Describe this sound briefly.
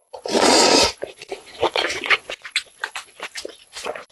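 Close-miked eating of spicy soft-tofu soup with chewy jjolmyeon noodles.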